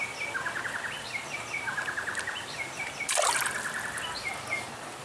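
A small fish dropped back into the water with a brief splash about three seconds in, while birds keep chirping and trilling in the background.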